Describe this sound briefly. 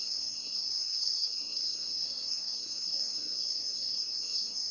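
A dense, steady chorus of night-singing insects, many calling at once in a high-pitched, finely pulsing trill.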